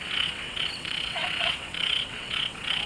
樹蛙亭, Puli Township - Frogs chirping
Sound of insects, Frogs chirping
Zoom H2n MS+XY
Puli Township, 桃米巷29-6號, 11 August 2015